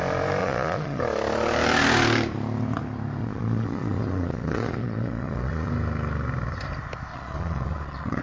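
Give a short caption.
Motorcycle passing at speed.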